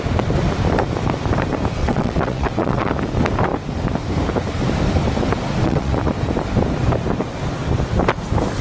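Wind buffeting the microphone of a camera moving fast along a road, a steady rumble with frequent small knocks and rattles.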